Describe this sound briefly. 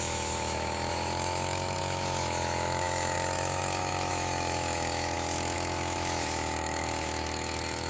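Backpack brush cutter's 50 cc two-stroke engine running at high revs while cutting grass, its pitch wavering slightly under load.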